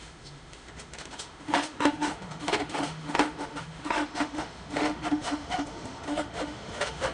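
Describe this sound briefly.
Rasping back-and-forth strokes of a hand tool working bamboo, in quick rhythmic runs separated by short pauses.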